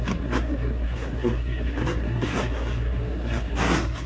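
Steady low rumble of a car on the road heard inside the cabin, with a string of short scratchy rubbing sounds over it, the loudest near the end.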